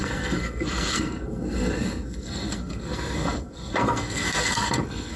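Oil-soaked oil filter and work gloves rubbing and scraping against metal parts under the truck as the filter is worked loose and manoeuvred out. A sharp knock about three and a half seconds in, then a couple of lighter clicks.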